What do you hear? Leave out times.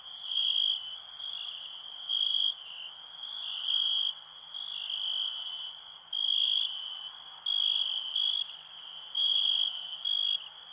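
Nighttime chorus of crickets and frogs.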